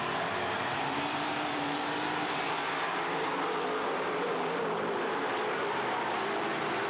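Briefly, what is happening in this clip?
A field of dirt-track Sportsman stock cars racing by at speed, their engines loud and steady, with engine notes rising in pitch as the cars accelerate.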